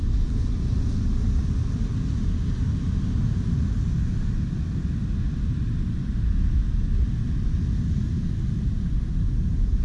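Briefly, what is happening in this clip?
Wind buffeting the microphone in a steady low rumble, with ocean surf hissing faintly behind it.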